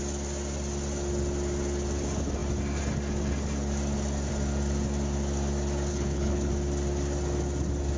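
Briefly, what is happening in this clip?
Belt conveyor running.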